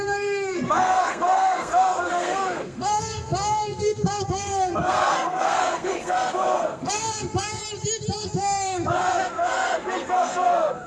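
A crowd of demonstrators chanting a slogan in unison, led through a megaphone, in loud shouted phrases that repeat about every two seconds.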